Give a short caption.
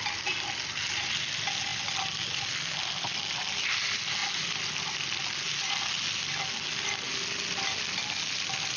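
Egg batter frying in a hot multi-cup metal mould pan, a steady sizzling hiss.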